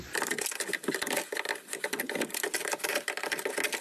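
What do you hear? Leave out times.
A hand scraper scraping and chipping sound deadening, frozen brittle with dry ice, off a car's bare steel floor pan: dense rapid scratching and clicking as pieces crack away, with dry ice pellets rattling on the metal.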